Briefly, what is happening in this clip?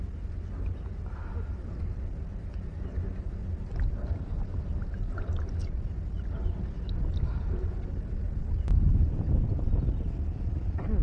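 Wind buffeting the microphone outdoors.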